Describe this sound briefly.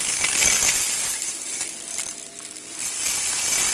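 Vacuum cleaner running at full suction.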